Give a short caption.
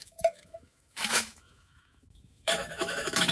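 A stainless-steel kettle is handled on a metal wood stove, giving sharp metallic clinks and knocks.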